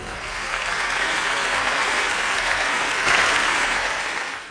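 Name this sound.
applause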